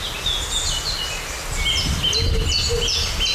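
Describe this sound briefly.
A chorus of several songbirds singing and chirping continuously, many short overlapping phrases.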